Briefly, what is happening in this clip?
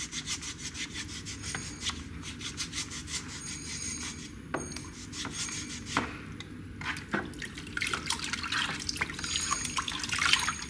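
Foot-bath water splashing and dripping in a plastic basin as hands wash and rub a pair of feet: a run of small, irregular splashes and drips.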